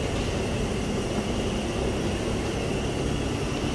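Steady low rumble and hiss of background noise, with a faint high whine held throughout and no distinct events.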